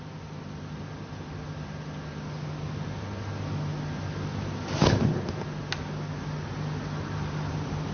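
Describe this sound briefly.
Steady low room hum that slowly grows louder.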